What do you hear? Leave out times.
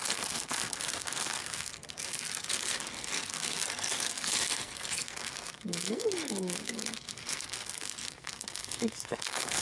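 Plastic packaging crinkling and rustling in quick crackles as a plastic mailer bag is pulled open and a cellophane-wrapped kit is slid out and handled.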